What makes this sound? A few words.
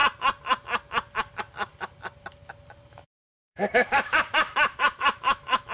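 laughter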